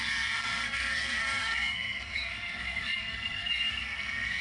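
Sound-equipped Atlas N-scale diesel locomotives, ESU sound decoders playing diesel engine sound through their small onboard speakers as they run in reverse: a steady mix of several tones, some sliding slowly down in pitch, over a faint rumble.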